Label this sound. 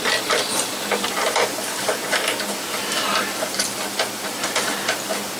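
screwdriver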